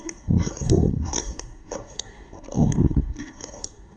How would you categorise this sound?
Sound effects > Human sounds and actions